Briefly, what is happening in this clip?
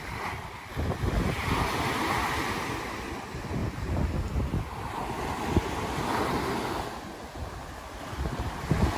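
Small sea waves breaking and washing up a sandy beach.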